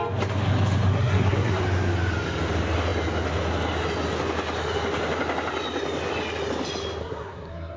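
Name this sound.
passenger train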